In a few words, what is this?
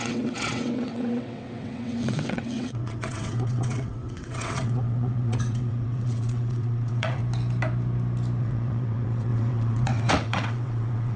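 sewing machine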